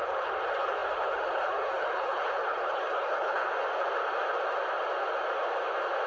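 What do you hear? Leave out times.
Steady FM receiver hiss from a dual-band ham radio transceiver tuned to 437.800 MHz, the ISS cross-band repeater downlink, with the squelch open: only static, no signal coming through.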